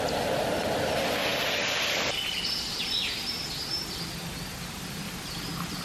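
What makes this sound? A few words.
pouring liquid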